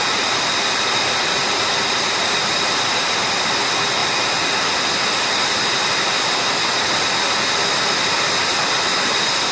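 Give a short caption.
Lockheed Martin F-22 Raptor's twin Pratt & Whitney F119 turbofans running at ground idle: a steady jet roar with several high, steady whining tones over it.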